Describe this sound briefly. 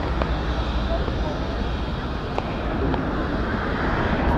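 Busy street ambience.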